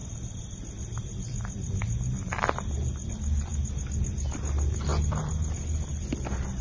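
Insects calling continuously: one gives a high, fast pulsing trill, and another repeats a high call about every second and a half. A few footsteps sound under it, the loudest about two and a half seconds in.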